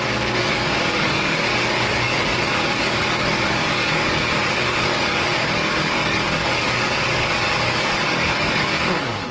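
Countertop blender motor running steadily, blending onions, garlic and oil into a thick dressing in a glass jar. About nine seconds in it is switched off and the motor winds down quickly to silence.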